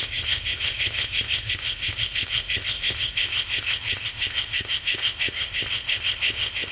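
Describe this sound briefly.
FlippetyFish motorised flopping-fish cat toy running: its motor whirs and the tail flaps in a fast, steady rhythm.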